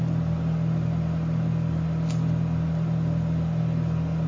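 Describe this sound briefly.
A steady low mechanical hum with a faint regular pulsing beneath it, and a few faint ticks.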